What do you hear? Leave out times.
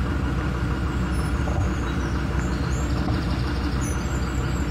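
A Land Rover Discovery 3 engine ticking over at idle as the vehicle creeps slowly down rock steps, a low steady hum under the steady noise of the shallow river flowing.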